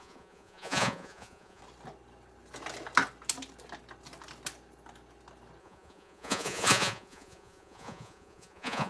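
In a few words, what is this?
dishwashing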